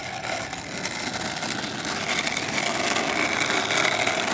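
Skateboard wheels rolling over asphalt: a steady rough rumble that grows louder about one and a half seconds in.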